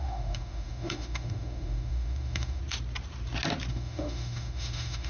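Handling noise: three sharp clicks and taps, the loudest about three and a half seconds in, as a plastic fashion doll and a pair of scissors are moved about on a plastic cutting mat.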